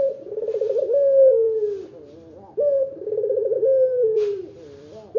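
A ringneck dove ('puter') cooing. Three rolling coos come about two and a half seconds apart; each opens with a short higher note, trills through the middle and ends in a falling note.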